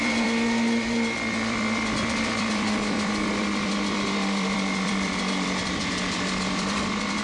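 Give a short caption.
Homemade three-wheeler's 150cc engine running under load while driving.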